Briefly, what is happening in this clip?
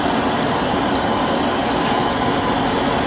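Steady roar of a gas wok burner under a steel wok, with a few sharp clinks of a metal ladle striking the wok.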